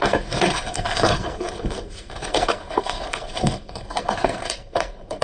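Plastic and cardboard doll packaging crinkling and rustling as it is handled, with irregular short crackles and taps.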